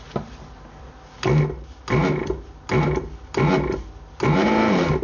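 ZD-985 desoldering station's built-in vacuum pump, switched on by the desoldering gun's trigger. It comes in four short bursts starting about a second in, then runs continuously for the last second. The pump is sucking well.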